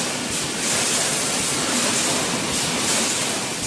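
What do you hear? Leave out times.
Wire mesh welding line with its mesh stacker running: a steady high hiss-like noise with frequent small metallic knocks and clatter.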